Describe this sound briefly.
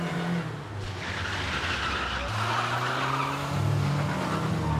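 A car driven hard, engine revving.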